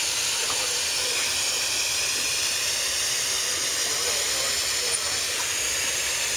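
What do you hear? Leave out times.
Steady hiss of airflow from a Bombardier CRJ-700 airliner's cabin air-conditioning, as heard in the cabin.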